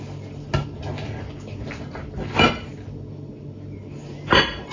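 A metal serving spoon knocking against a dish as food is spooned out: three separate clinks, a faint one under a second in, then sharper ones about two and a half seconds in and near the end.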